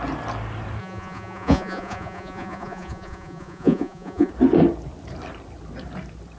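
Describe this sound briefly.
Wooden spoon stirring sausages and vegetables in a frying pan, with a few scrapes and knocks against the pan.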